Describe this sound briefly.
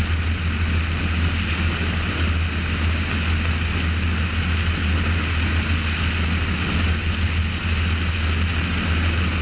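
Rotors and motor of the aircraft carrying the camera, running steadily in flight: a loud, even drone with a strong deep hum that does not change.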